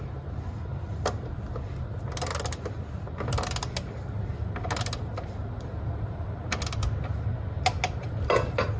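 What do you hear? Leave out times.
Ratchet wrench clicking in short runs, with scattered metal clicks, as the Mercedes 722.9 transmission pan bolts are tightened to 4 newton metres.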